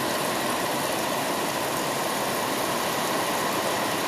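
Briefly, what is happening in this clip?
Heavy rain pouring down in a steady, unbroken hiss on leaves and ground, with runoff streaming off a roof edge.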